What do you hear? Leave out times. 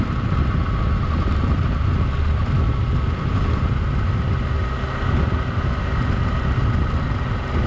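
Yamaha Tracer 900's three-cylinder engine pulling away from a standstill.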